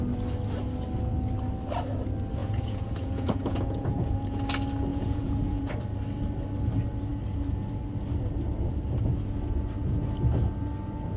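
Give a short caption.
Cabin noise inside a Fuxing high-speed train moving off from a station: a steady low rumble with a faint whine that rises slowly in pitch as the train gathers speed, and occasional sharp clicks.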